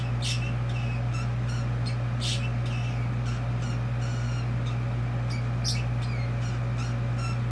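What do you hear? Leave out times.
Pet parrot chattering to itself: a run of soft clicks, short chirps and warbles.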